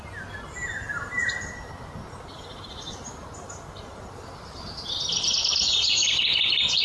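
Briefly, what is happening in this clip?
Outdoor ambience of birds calling.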